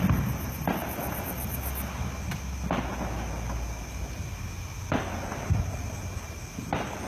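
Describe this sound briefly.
Aerial fireworks shells bursting in a public display.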